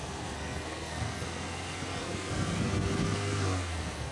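Subaru Legacy 2.5GT's turbocharged EJ25 flat-four exhaust running at idle, with a short, mild rise in engine speed about three seconds in that eases back down.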